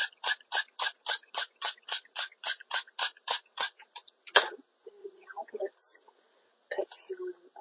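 A handheld spray bottle of rubbing alcohol pumped in quick repeated spritzes, about three or four a second, misting the inked plastic wrap. The pumping stops about three and a half seconds in, followed by a few scattered quieter sounds.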